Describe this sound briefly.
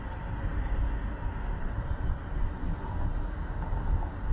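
A low, steady rumble of city traffic noise.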